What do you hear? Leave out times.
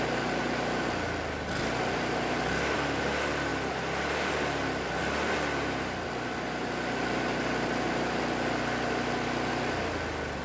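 Briggs & Stratton Vanguard V-twin engine running on a bench, test-run after its ignition coils were refitted.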